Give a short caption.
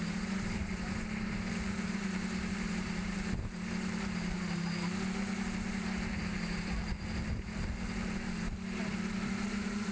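A tricopter's electric motors and propellers hum steadily, as heard from a camera mounted on the aircraft, over a broad rush of air. The pitch shifts slightly now and then as the throttle changes.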